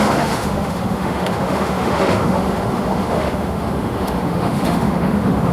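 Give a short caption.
Steady low drone of a small coastal sand carrier's diesel engine as it passes under way, over a wash of water noise.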